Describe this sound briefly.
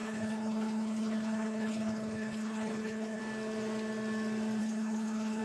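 Amano walk-behind automatic floor scrubber running, a steady motor hum with a whirring hiss as it scrubs and vacuums up the floor through its rear squeegee.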